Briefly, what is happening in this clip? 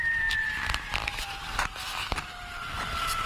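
Fire truck siren heard from on board the moving truck over the low rumble of the engine and road.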